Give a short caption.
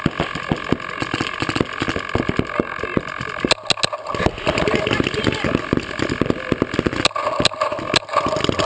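Paintball markers firing in irregular strings of sharp cracks, the closest from the Mini marker that carries the camera on its barrel, with shouts in the background.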